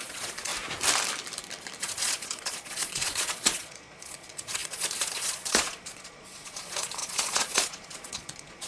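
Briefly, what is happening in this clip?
Plastic packaging crinkling and rustling in irregular bursts as a grey poly mailer bag is handled and opened by hand and the item inside, wrapped in a clear plastic bag, is pulled out.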